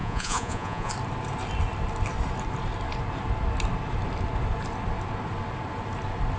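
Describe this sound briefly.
Close-up eating sounds.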